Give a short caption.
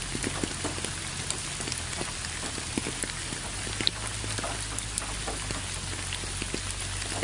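Steady rain.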